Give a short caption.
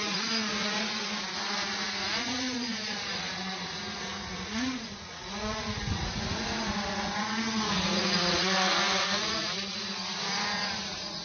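DJI F550 hexacopter's six electric motors and propellers buzzing as it hovers and manoeuvres, the pitch rising and falling as the motors speed up and slow down.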